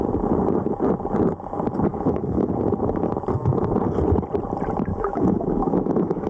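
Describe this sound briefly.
Steady chorus of insects.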